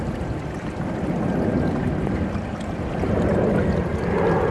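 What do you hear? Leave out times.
Steady trickle and lap of water in a garden pond, with wind buffeting the microphone.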